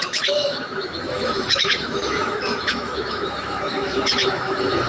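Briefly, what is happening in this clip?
Common myna calling in short chattering bursts, each a quick run of harsh notes.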